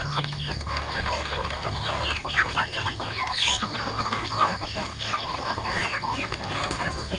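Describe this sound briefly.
A flock of chickens clucking and calling while feeding.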